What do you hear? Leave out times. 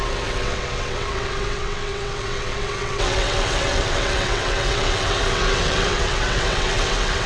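John Deere 5085M tractor's four-cylinder diesel engine running steadily under load while it drives a Pöttinger Novadisc 265 disc mower cutting grass, heard from inside the tractor cab.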